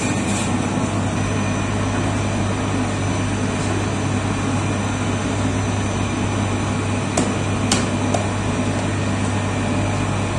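Electric bakery dough mixer running steadily, its hook turning through a large bowl of bread dough, with a constant low hum. Two short clicks about seven seconds in.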